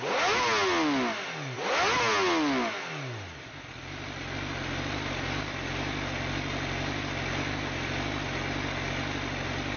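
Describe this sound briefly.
Honda CBR1000RR-R SP's inline-four engine through an Akrapovic exhaust, revved in neutral on the stand. It idles.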